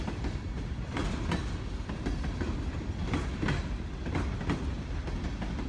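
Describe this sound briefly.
Freight train rolling along the track.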